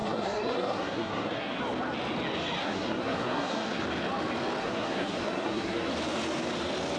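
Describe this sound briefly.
Several NASCAR race engines running at once, a steady overlapping drone of V8s on track.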